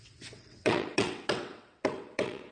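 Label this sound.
nail gun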